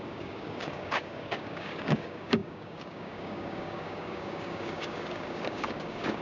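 A few sharp clicks and knocks as a Mercedes sedan's door is unlatched and swung open and things are handled inside, the loudest a single crisp click a little under two and a half seconds in, over a steady outdoor background hum.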